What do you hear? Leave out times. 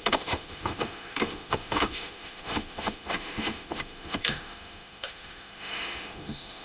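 Scattered sharp metallic clicks and taps, irregular and with quiet gaps, as a hand tool works the lower end of a tractor's throttle cable free from its mounting under the cab.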